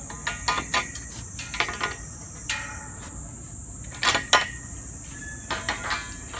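Galvanized steel chain link fence fittings clicking and knocking against each other as a rail end cup and flat brace band are worked onto a top rail: scattered light metallic clicks, the loudest two close together about four and a half seconds in, over a steady high hiss.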